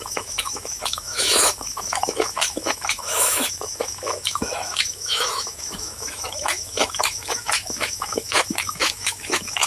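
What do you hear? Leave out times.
Close-miked mouth sounds of a person chewing a mouthful of rice and pork curry: many short wet clicks and smacks.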